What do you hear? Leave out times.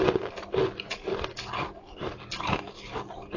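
A person biting into and chewing chunks of frozen sweet ice, a dense run of sharp crunches with a few short pauses.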